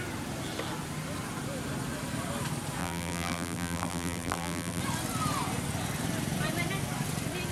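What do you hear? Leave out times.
Voices and shouts over a dense, rough rumble of splashing from the paddles of a many-oared pacu jalur racing canoe. The sound grows steadily louder as the canoe comes closer.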